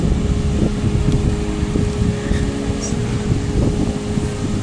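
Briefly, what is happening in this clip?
Wind buffeting the microphone, with a steady hum running underneath.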